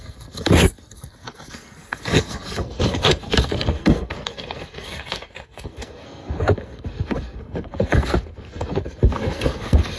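Handling noise close to the microphone: irregular knocks, taps and scrapes as objects are moved about, with two louder knocks about a third of a second and half a second in.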